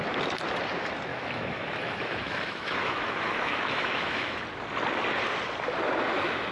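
Sea waves washing against a breakwater, with wind on the microphone. The wash swells several times, about halfway through and twice more near the end.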